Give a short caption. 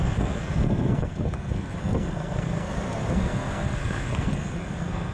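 Road traffic noise and wind rushing over the microphone, with a low engine rumble.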